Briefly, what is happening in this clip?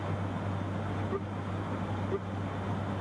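Steady drone of an ATR turboprop cockpit on approach, its engines throttled back toward flight idle: an even rushing noise over a deep, unchanging hum.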